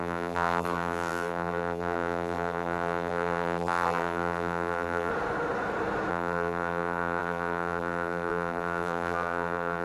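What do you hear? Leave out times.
Road vehicle driving, heard from inside the cabin: a steady mix of engine and tyre noise with a constant hum, broken by four brief louder surges.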